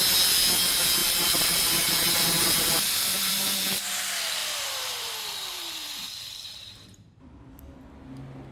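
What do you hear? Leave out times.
Angle grinder with an abrasive cut-off disc cutting into a metal bicycle hub held in a vise.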